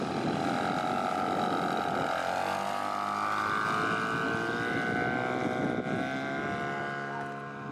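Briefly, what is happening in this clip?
Large-scale RC airplane's DLE two-stroke gasoline engine and propeller in flight.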